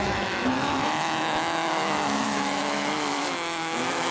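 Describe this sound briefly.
Race engines of off-road tube-frame buggies running hard on a dirt track, several at once, their pitch rising and falling as they rev and ease off.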